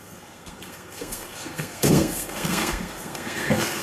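A single sharp knock about halfway through, with faint handling noises before and after it.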